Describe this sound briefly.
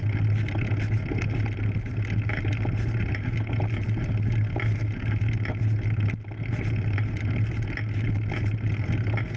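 Road bike's tyres rolling over a dirt and gravel road on a steep climb, picked up by a camera mounted on the bike: a steady rumble with frequent small clicks and rattles.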